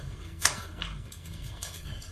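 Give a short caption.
Shells of whole cooked prawns crackling and clicking as they are bitten and peeled by hand, with close-up chewing.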